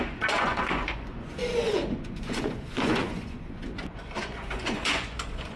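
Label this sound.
wood battens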